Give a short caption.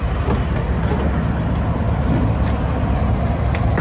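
Footsteps and a few sharp knocks.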